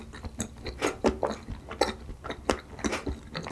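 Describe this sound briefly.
Close-miked chewing of soft cake: a dense, irregular run of small mouth clicks and smacks, with a few louder bites.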